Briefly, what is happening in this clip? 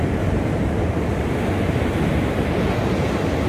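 Ocean surf breaking and foam washing up a sandy beach, a steady rush that swells and eases as each set of waves comes in.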